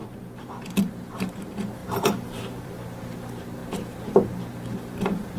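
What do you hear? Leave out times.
Scattered small metallic clicks and taps as the parts of a stripped Ruger Mark IV pistol frame are worked by hand: the sear nudged aside and the hammer assembly taken out. A steady low hum runs underneath.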